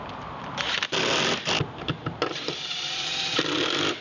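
Cordless drill-driver running in several short bursts and one longer whining run, driving a bolt to fasten a climbing hold to the wall, then stopping abruptly near the end.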